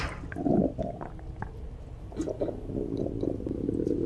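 A low, muffled gurgling rumble, with a few faint clicks.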